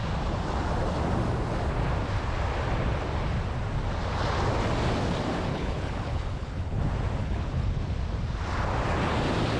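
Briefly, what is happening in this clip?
Ocean surf breaking and washing up a sandy beach.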